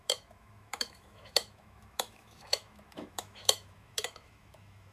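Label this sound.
glass bowl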